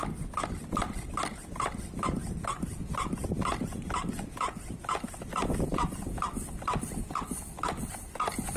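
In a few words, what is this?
pressure sprayer pump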